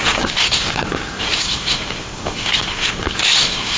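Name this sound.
footsteps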